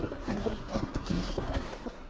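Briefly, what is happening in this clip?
Mountain bike riding down a rough trail: steady tyre and wind noise with frequent knocks and rattles from the bike.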